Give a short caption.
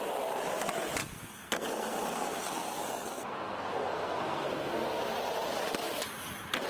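Skateboard wheels rolling on asphalt, broken by sharp clacks of the board as tricks are popped and landed. The rolling sound stops and starts abruptly several times as one short clip follows another.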